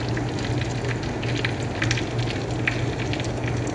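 Marinated chicken pieces sizzling in a black pan, with scattered crackles and pops, over a steady low hum.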